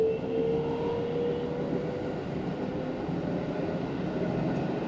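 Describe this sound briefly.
Keikyu New 1000 series electric train with Siemens-built inverter drive, heard from the driver's cab: the traction motors whine in several tones that climb in short steps as the train gathers speed. This gives way to louder, steady rolling noise of the wheels on the rails, with some clickety-clack.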